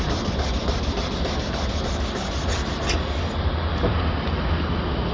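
Hand wet-sanding of car paint: a sanding pad rubbed back and forth over a wet door panel, with a steady low rumble underneath.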